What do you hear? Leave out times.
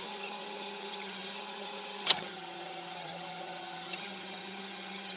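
An engine running steadily at high speed, its pitch dipping briefly a few times.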